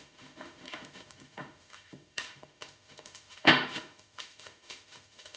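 Tarot cards being shuffled by hand: a run of soft, irregular card clicks and flutters, with one much louder knock about three and a half seconds in.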